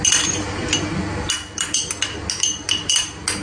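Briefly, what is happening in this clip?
Metal fork clinking and scraping against a small glass bowl as tomato paste and grated garlic are knocked out of it.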